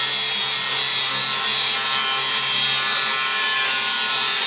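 DeWalt 60-volt cordless angle grinder running steadily at full speed, its disc grinding on an aluminum square-tube shoring beam.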